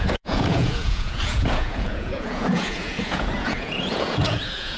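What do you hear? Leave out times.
Electric radio-controlled monster truck driving and jumping a ramp, its motor whining in short rising revs, with wind buffeting the microphone and children's voices in the background.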